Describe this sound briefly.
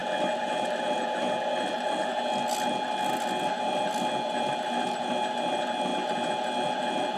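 Harbor Freight mini lathe running at a steady speed, its motor and gear train giving a steady whine of several fixed tones, with a few faint ticks, as it turns an 11 hp Briggs & Stratton camshaft while its journal sleeves are taken down in light cuts of about two thou.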